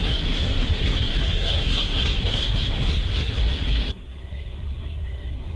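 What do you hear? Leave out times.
Norfolk Southern diesel freight locomotives rumbling steadily past. The sound cuts off suddenly to a Canadian Pacific locomotive approaching, whose chime air horn sounds a long blast, a short loud one and another long one for the grade crossing.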